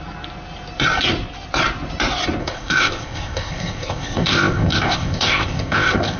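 Metal spoon stirring thick, cheesy noodles in an aluminium pan, scraping and knocking against the pan's sides and bottom in about a dozen irregular strokes.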